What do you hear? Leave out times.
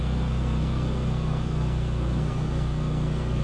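A motor vehicle's engine running steadily at low revs.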